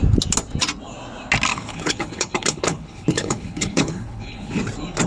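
A screwdriver and small metal parts clicking and rattling as they are handled, in irregular clusters of sharp ticks with short gaps between.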